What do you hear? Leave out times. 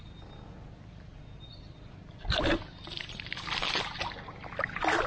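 Water sloshing and splashing close by as an angler moves while standing waist-deep in the reservoir.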